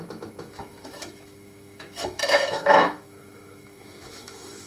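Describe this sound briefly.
Light metallic clinks and scrapes of a hand tool working against the motorcycle's gearbox mounting while the gearbox is levered up to line up bolt holes.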